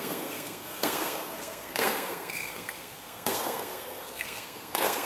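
Tennis ball struck back and forth by rackets during a doubles rally: four sharp hits about a second to a second and a half apart, each with a short ring after it.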